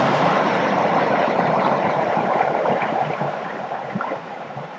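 Clear mountain creek rushing and gurgling over rock slabs, with a small cascade upstream; the water sound grows noticeably quieter about four seconds in.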